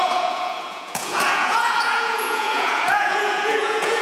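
Futsal being played in an echoing sports hall: players' voices calling out, with sharp ball kicks about a second in and again near three seconds.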